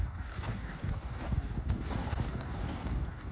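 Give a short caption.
Wind buffeting the microphone.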